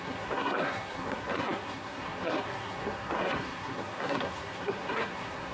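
Rag-wrapped hand twisting the threaded knob off a John Deere 1025R loader joystick by hand. The cloth rubs on the knob in a series of short scraping strokes, about one a second, one stroke per twist.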